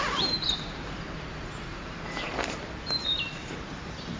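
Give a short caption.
Wild birdsong in woodland: a small bird repeating short high chirping phrases throughout.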